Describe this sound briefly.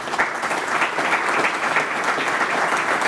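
Audience applauding.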